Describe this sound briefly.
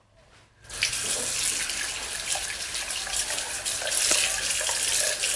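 Water from a tap running and splashing over hands into a ceramic washbasin.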